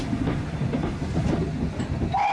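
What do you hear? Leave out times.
GWR 14xx class 0-4-2 tank engine No. 1450 pulling away with its coaches, its running and the wheels on the rails loud and close.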